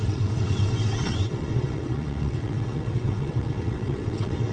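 A steady low hum with a rumbly background noise, even throughout.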